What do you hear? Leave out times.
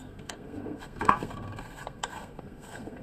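Chrome hex nut on a beer line being screwed by hand onto a threaded fitting: light scraping and rubbing with a few small clicks.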